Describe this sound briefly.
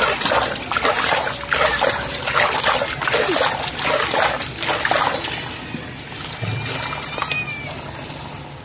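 Hands scooping and sloshing muddy water and mud at the mouth of a hole in a mud bank: a quick run of wet splashes that thins out and fades.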